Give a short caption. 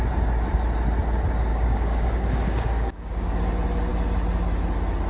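Loud machinery noise: a heavy, uneven low rumble.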